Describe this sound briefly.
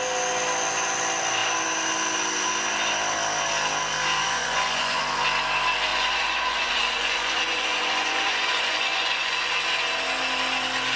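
Bench grinder running with a lawn mower blade held against its wheel to sharpen the edge.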